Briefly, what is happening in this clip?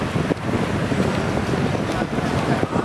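Steady, echoing din of an indoor swimming pool during a backstroke race: the swimmers' splashing with indistinct voices mixed in.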